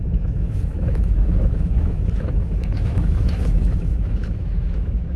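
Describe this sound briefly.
Inside an SUV driving on a rough gravel and mud track: a steady low rumble of engine and tyres, with scattered light knocks and rattles from the bumpy road.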